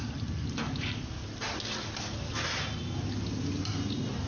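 Hot oil bubbling and sizzling in a large iron kadai during deep-frying, over a steady low rumble, with sharp metallic clicks and scrapes of a perforated skimmer against the pan. The sizzle swells twice, about one and a half and two and a half seconds in.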